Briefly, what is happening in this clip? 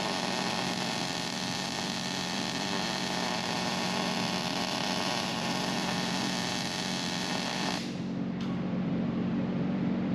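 Arc welding on thick steel plate.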